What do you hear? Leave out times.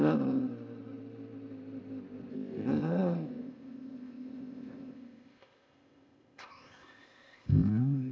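Two V10 supercar engines starting, one after the other.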